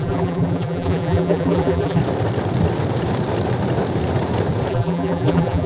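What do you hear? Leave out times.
Rain pattering steadily on a car's roof and windshield, heard from inside the cabin, over a low rumble of road noise.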